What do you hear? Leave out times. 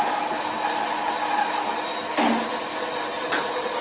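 Steel bar clamps clanking and knocking against the wooden blank and the workbench as they are set and tightened.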